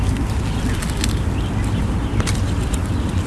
Quai Edouard Serullaz, Seyssel, France - Sous le savonnier
Au bord du Rhône sous le savonnier, ramassage des graines . Bruits de la circulation à Seyssel .
Auvergne-Rhône-Alpes, France métropolitaine, France, 2 October, 16:45